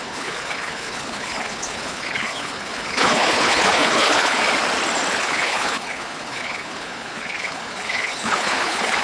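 Marsh frogs calling: a short croak repeating regularly, more than once a second, over a steady hiss of wetland ambience that grows louder for a few seconds in the middle.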